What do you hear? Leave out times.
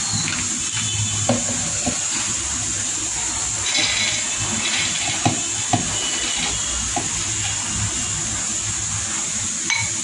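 A steady hiss, with a few faint clicks and light clinks as soaked lentils are handled and put into a steel mixer jar.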